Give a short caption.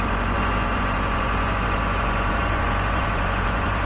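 Case 580L Series 2 backhoe's Cummins four-cylinder diesel running as the machine is driven and its loader worked.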